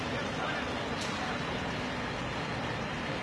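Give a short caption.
Loud, steady din of a steel rebar rolling mill running as red-hot bars feed through it.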